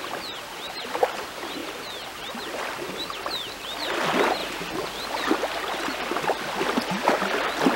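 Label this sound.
lake waves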